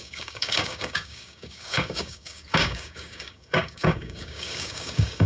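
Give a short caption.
A deck of tarot cards being shuffled by hand: irregular short rustles and flicks of the cards, with a few sharp taps.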